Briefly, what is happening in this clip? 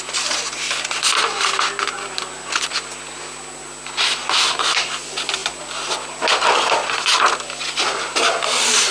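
Wooden chopsticks clicking and rubbing against a tabletop, with a sheet of paper rustling as it is handled.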